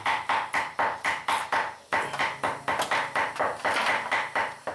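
A knife chopping rapidly on a cutting board, mincing, about four strokes a second, each with a short ringing tone, and a brief pause about two seconds in.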